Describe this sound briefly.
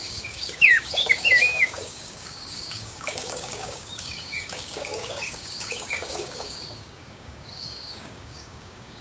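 Kitchen tap running into a metal bowl of water in the sink while raw meat pieces are rinsed and handled, with louder splashes and knocks now and then.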